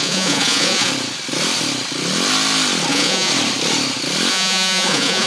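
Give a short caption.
BMW G450X dirt bike's single-cylinder engine revving up and down over and over as the bike climbs a rutted gully.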